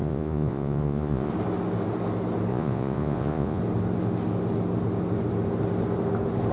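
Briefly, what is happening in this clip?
Boat engine running steadily, a low drone of several steady tones.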